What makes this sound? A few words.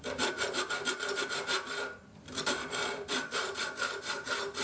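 file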